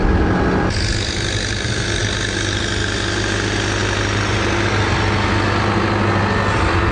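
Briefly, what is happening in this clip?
Farm tractor's diesel engine running steadily while it pulls a livestock trailer loaded with cattle.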